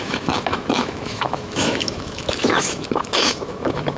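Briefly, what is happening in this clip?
Close-miked eating of a braised pig's trotter: wet chewing, biting and lip-smacking, a rapid run of small mouth clicks.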